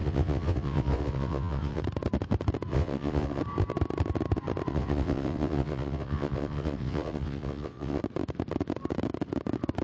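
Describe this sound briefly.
Fireworks going off in a dense, continuous barrage: rapid overlapping shell bursts and crackling with no gaps.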